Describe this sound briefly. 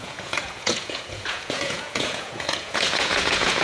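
Paintball markers firing: scattered single pops.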